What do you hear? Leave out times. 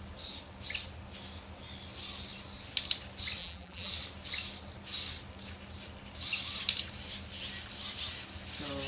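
Hobby servo motors in an Arduino robot arm and hand whirring in short, irregular bursts as the fingers and joints follow a sensor glove, with a steady low hum underneath.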